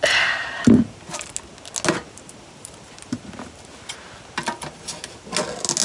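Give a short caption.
Scissors snipping and scraping at the plastic shrink-wrap on a metal trading-card tin, with crinkling of the plastic and small irregular clicks.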